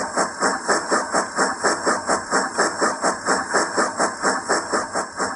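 Zimo sound decoder in an OO gauge Hornby D16/3 model steam locomotive playing steam exhaust chuffs. The chuffs come at a steady beat of about five a second, each with a hiss.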